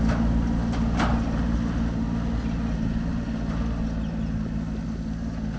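Small Japanese kei truck's engine running at a steady pitch as the truck pulls away, gradually fading.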